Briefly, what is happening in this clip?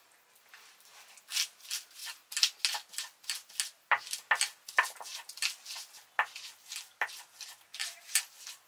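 Stone pestle crushing garlic, ginger and green chili against a flat stone grinding slab (Nepali silauto and lohoro) into paste.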